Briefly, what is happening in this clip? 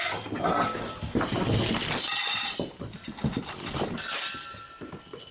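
Small metal cup clinking and rattling as it is handled.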